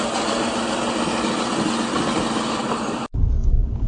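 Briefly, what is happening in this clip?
Steady rush of road and engine noise inside a moving vehicle.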